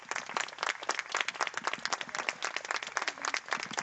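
Audience applauding: many separate hand claps, moderately quiet and even.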